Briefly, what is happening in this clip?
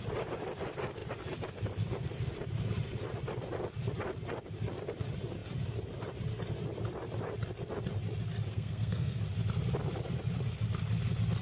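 A 5000 cc Ford V8 engine in a custom Kannon motorcycle, running through open chrome headers.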